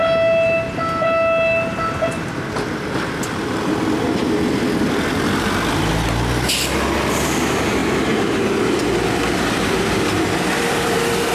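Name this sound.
train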